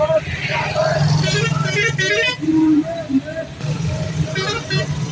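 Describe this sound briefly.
A procession of motorcycles and scooters riding slowly past, their engines running in a steady low hum.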